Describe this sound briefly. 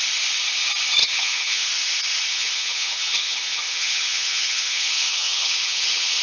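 Power saw cutting through an Osage orange knife handle.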